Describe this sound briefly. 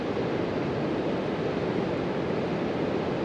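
Steady rushing of water pouring over a river weir.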